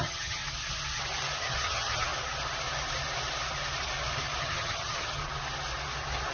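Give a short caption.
A knife chopping minari on a wooden cutting board, about seven strokes.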